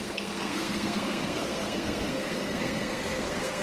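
Steady rush of wind and rolling noise from a mountain bike being ridden, heard through a chest-mounted action camera, with a couple of light clicks near the start.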